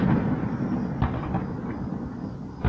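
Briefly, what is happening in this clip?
Firework shells bursting in the sky one after another.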